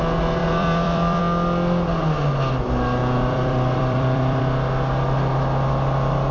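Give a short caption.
Race car engine heard from on board, running hard at a steady pitch for long stretches.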